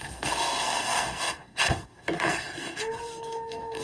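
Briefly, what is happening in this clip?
Unboxing handling sounds: a cardboard delivery box opened.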